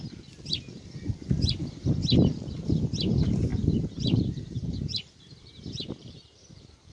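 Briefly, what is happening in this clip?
Muffled hoofbeats of a pony cantering and jumping on a sand arena, coming and going as it moves nearer and farther.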